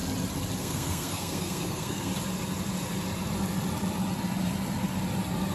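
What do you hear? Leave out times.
Steady low mechanical hum, like an idling engine, under busy street background noise with indistinct voices.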